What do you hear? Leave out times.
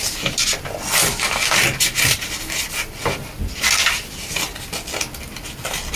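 Small children's scissors cutting paper, faint.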